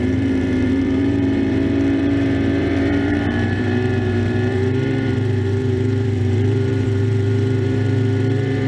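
Mercury 150 outboard motor running hard as the bass boat gets up on plane. The engine's pitch climbs a little over the first few seconds, then holds steady.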